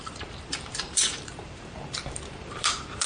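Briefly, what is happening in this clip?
Close-miked eating of snow crab legs: irregular sharp cracks and clicks of shell being broken, with wet chewing and smacking.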